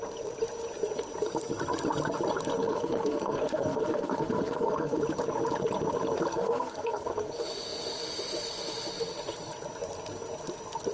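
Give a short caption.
Scuba diver breathing through a regulator underwater: a hiss on each inhale.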